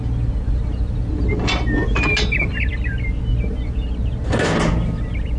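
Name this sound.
toy motor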